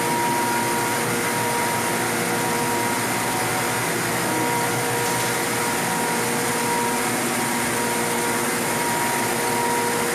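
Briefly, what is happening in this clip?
HGR Combat MB40 plastic-film extruder line with its perforated bag-roll winders running: a steady, loud industrial hum with several steady whining tones over it, unchanging throughout.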